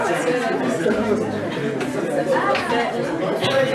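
Audience chatter: many people talking at once in a hall, overlapping voices with no single clear speaker.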